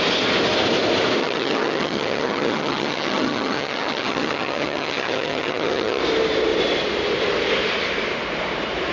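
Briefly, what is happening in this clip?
Jet engines of a twin-engine widebody freighter on final approach flying low past: a steady rushing noise with a whine that slowly drops in pitch as the aircraft goes by.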